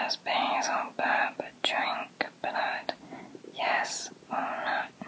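A person whispering a run of short phrases.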